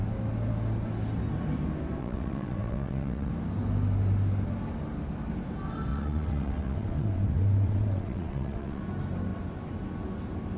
Ulica slovenske osamosvojitve, Maribor, Slovenia - corners for one minute
one minute for this corner: Ulica slovenske osamosvojitve
22 August 2012, 22:32